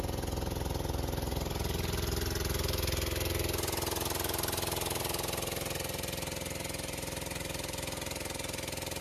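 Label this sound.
boat engine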